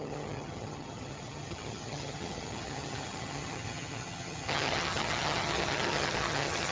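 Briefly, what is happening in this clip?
A steady rushing noise.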